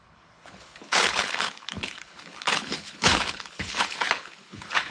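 Footsteps crunching over debris on the floor, starting about a second in and going on about one step every two-thirds of a second.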